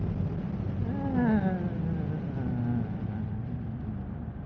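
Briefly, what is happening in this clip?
BMW F900R's parallel-twin engine running under wind noise while the motorcycle slows down, the overall sound gradually getting quieter.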